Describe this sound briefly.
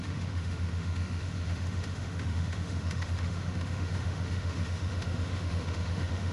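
Kubota DC-70 rice combine harvester running steadily under load as it cuts and threshes rice, its diesel engine hum and threshing machinery noise growing steadily louder as it approaches.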